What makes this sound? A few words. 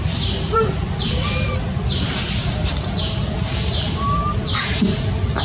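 bird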